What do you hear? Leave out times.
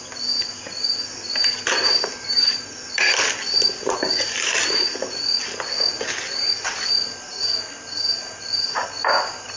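Grapes are tipped onto a salad and stirred in with a spatula, making scattered soft knocks and scrapes.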